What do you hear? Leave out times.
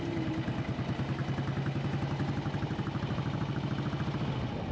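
Motorcycle engine running on the move at town speeds, its pitch sagging and picking up again as the throttle is eased and opened.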